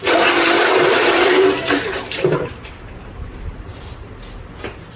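Water gushing out of a Cooper Cooler drink chiller into a stainless steel travel mug, as the excess melt water is drained off; it runs for about two seconds and stops, followed by a few faint clicks.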